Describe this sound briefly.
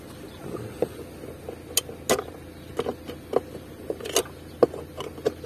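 Plastic button clicks from a handheld OBD-II code reader being worked to erase stored trouble codes.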